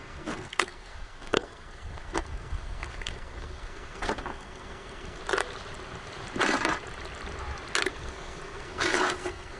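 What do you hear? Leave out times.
Boiled crabs being added to masala gravy in a wok and stirred: repeated sharp knocks and clatters of crab shells against the metal pan, with wet sloshing of the gravy.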